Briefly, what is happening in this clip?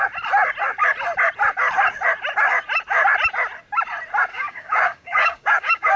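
A team of Samoyed sled dogs in harness barking, many dogs at once and without pause: the pre-start clamour of dogs eager to run.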